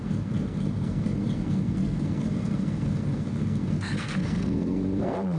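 2014 Kawasaki Ninja ZX-6R inline-four running at idle through an M4 aftermarket exhaust, steady and loud. Near the end the throttle is blipped twice, the pitch rising and falling quickly each time. A brief hissing burst comes just before the blips.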